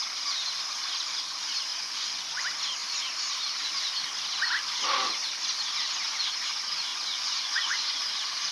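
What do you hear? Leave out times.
Night insect chorus, a steady shrill buzzing.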